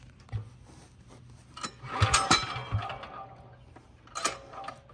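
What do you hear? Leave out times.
Recoil pull-starter on a 418cc single-cylinder diesel engine (186FA) yanked several times, with clicks and rattling at each pull as the engine turns over without starting.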